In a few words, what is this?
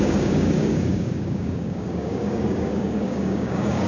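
small engine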